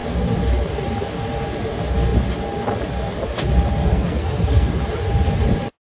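A passenger ferry's engine running steadily under way, with a faint steady whine, wind buffeting the microphone and water rushing past the hull. The sound drops out for a moment near the end.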